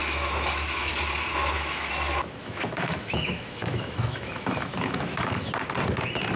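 A magnetic stir plate spinning a yeast starter, a steady low hum. About two seconds in it cuts off and gives way to irregular splashing and spattering as sanitizer solution is poured out of a plastic fermenting bucket onto grass.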